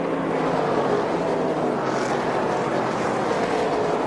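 NASCAR race trucks' V8 engines droning steadily on the track after the finish, with the pitch easing down a little as they slow.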